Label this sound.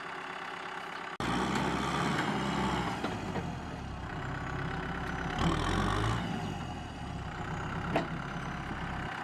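tractor engine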